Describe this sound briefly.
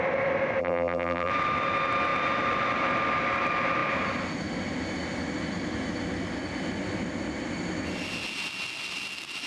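Jet aircraft running on the flight line: a steady whine over a rush of engine noise.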